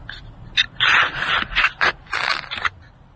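Handling noise close to the microphone: a quick run of irregular scrapes and rustles from about half a second in, a short pause, then more near the end, as hands fumble with the camera to switch it off.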